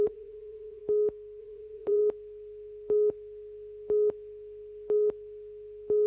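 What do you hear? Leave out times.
Television news videotape countdown leader.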